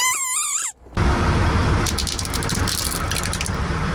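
A rubber squeaky toy squealing in wavering, rising and falling pitch as a car tyre presses down on it. About half a second in it gives way to the rumble of a train wheel rolling over objects on the rail, with crackling snaps.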